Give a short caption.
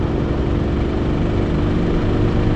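A vehicle driving steadily: a constant low engine hum over road rumble.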